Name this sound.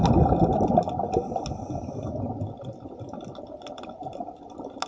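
exhaled bubbles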